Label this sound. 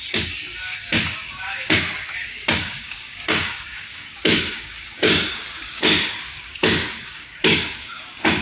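wood chopping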